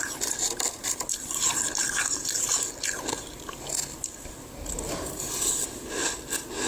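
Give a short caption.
Metal spoon scraping thick, crusty freezer frost.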